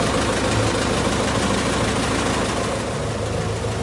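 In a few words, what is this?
train engine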